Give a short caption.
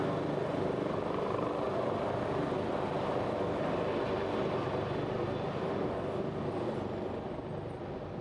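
AgustaWestland AW139 twin-turbine helicopter running at full rotor speed as it lifts off and climbs away, a steady loud turbine-and-rotor sound with humming tones that shift slightly in pitch.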